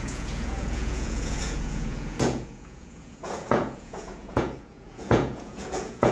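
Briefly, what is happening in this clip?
Meat cleaver chopping raw chicken on a wooden chopping block.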